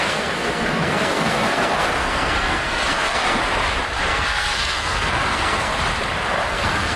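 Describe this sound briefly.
Wind buffeting the microphone over the rush of the bow wave along the hull of a sailing yacht running under sail through choppy sea; a steady loud rushing that swells and eases irregularly with the waves.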